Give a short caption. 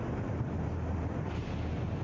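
Steady rumbling hum of an indoor inline hockey rink during play.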